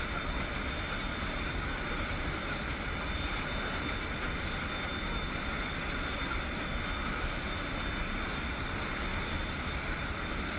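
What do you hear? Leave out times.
Steady loud engine drone and rushing air inside a military transport aircraft's cargo hold with the rear ramp open in flight, with a thin steady high whine over it.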